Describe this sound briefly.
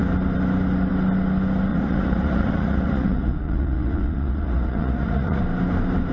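Fire truck's diesel engine pulling away and accelerating, its note stepping up in pitch and holding steady.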